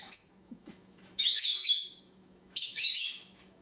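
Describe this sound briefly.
Pet lovebirds bickering.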